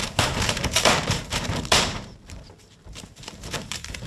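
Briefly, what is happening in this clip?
A cat's claws tapping and scratching rapidly against a clear plastic sheet as it paws at hanging pieces of tuna. The taps come in crinkly, clattering flurries.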